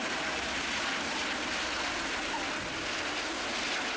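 Formation of Eurocopter EC120 Colibri helicopters flying past, a steady, loud noise of their turboshaft engines and rotors.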